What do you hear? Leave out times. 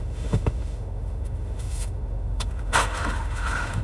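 Low steady rumble inside a car's cabin with the engine running.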